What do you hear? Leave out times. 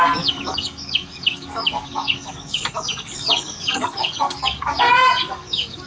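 Chickens stirred up in a crowded wooden coop as someone reaches in to catch one: a constant run of short, high, falling peeps.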